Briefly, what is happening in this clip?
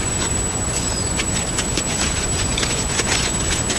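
Desert bighorn sheep hooves clicking and scuffing on loose rock and gravel as the animals move about on a steep slope: scattered, irregular sharp ticks over a low hiss. A thin, steady high-pitched tone runs underneath.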